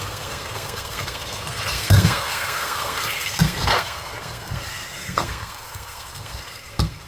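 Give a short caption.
Perforated metal spatula scraping and knocking against a wok while lamb and onions in tomato puree are stirred, over a soft sizzle of frying.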